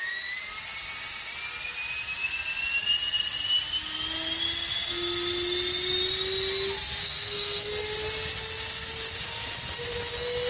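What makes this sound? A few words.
ducted fan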